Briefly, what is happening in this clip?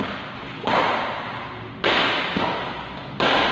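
Badminton rackets striking a shuttlecock during a rally.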